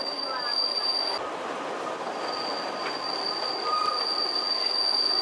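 Narrow-gauge Kurobe Gorge Railway trolley train heard from its open car: the steady running noise of wheels on rail, with a thin, steady, high wheel squeal over it that drops out briefly about a second in.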